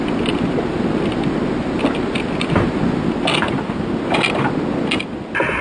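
Fishing reel being cranked steadily, its gears turning with scattered light clicks, under the load of a heavy fish being reeled up. Near the end a marine VHF radio switches on with a hiss.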